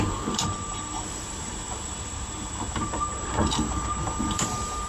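Sony SLV-EZ735AZ VHS deck's mechanism clicking as it changes modes to wind the tape back, with sharp clicks about half a second in and again about three and a half and four and a half seconds in. Its picture sound is cut and a faint steady whine runs underneath.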